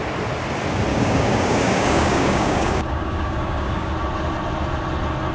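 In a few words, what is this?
truck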